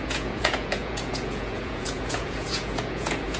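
A deck of tarot cards shuffled by hand: quick, irregular papery clicks and slaps as the cards slide and knock against each other, several a second.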